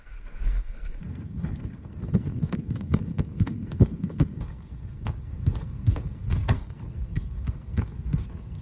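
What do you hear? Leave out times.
Kayak hull pushing through a thin sheet of new sea ice.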